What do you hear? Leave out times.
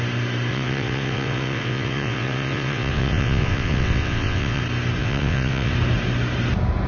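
Jeep engine running at a steady pace as it drives, an even hum with no revving.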